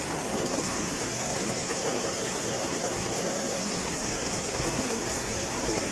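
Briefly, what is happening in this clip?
Small river rushing and splashing over boulders in a short cascade: a steady, even rush of water with no change.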